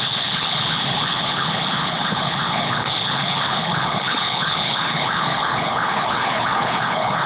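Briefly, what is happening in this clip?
Steady, high-pitched drone of forest insects with a fast pulsing rhythm underneath.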